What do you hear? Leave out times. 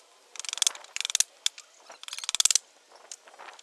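Several short bursts of rapid ratcheting creaks as nails are pried out of old wooden boards with a bar.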